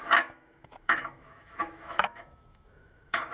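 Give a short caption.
An oxygen sensor being unscrewed from a car's exhaust pipe by hand and tool.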